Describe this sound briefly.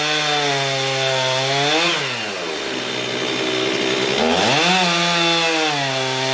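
Chainsaw running in an Alaskan chainsaw mill, held at high revs as it rips a log lengthwise into a slab.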